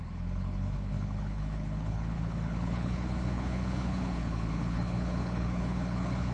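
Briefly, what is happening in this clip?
JCB backhoe loader's diesel engine working under load as the machine pushes soil and tree debris with its front bucket. It runs with a steady note that wavers slightly in pitch and grows gradually louder as the machine comes closer.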